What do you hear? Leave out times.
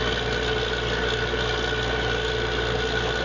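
Truck-mounted borewell drilling rig running steadily.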